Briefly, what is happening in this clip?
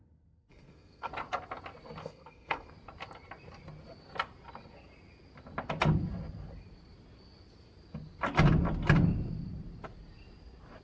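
Hammer driving nails into wooden boards.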